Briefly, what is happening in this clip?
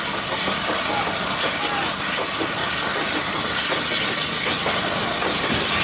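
Steam train on the move.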